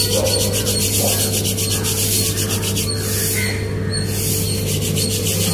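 A fast run of scratchy rasping strokes, about eight a second for roughly three seconds, then again more faintly after a short pause, over a steady low hum.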